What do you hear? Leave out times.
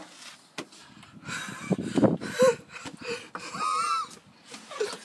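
Short bursts of breathy, wheezy laughter and wordless vocal noises close to the microphone, with fabric brushing against it.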